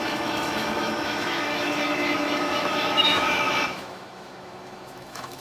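Ride noise inside a bus: a steady engine hum with several held tones, dropping sharply in level about three and a half seconds in and going on more quietly.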